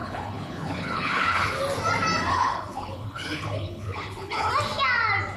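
Chatter of many young children talking at once in a hall. A single child's high voice speaks up clearly near the end.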